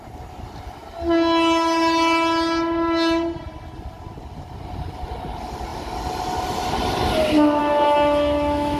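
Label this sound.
freight train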